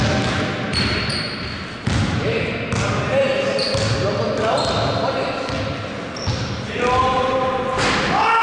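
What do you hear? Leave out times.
Basketball being dribbled and bouncing on a sports-hall floor during a half-court game, with players' voices calling out over the play.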